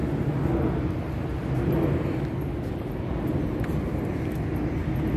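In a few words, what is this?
outdoor ambience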